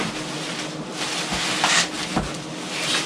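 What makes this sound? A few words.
plastic wrap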